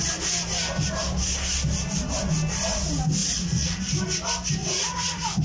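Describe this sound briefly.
Hands rubbing and smoothing a nylon umbrella canopy flat over a wooden screen-printing pallet: a dry brushing, scuffing sound in quick, irregular strokes.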